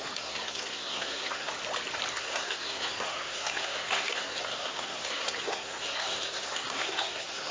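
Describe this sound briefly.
River water trickling and burbling steadily, with scattered small clicks and drips.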